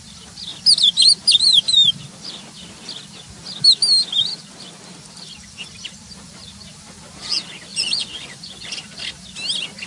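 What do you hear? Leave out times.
Crested lark singing: phrases of quick, sweeping high whistled notes.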